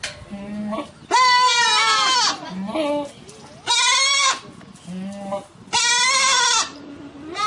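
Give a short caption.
Goats bleating repeatedly.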